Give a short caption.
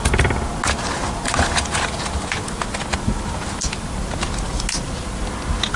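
Plastic pry tools levering the bezel off a Kindle e-reader: irregular sharp plastic clicks and snaps as the bezel is worked loose from the frame.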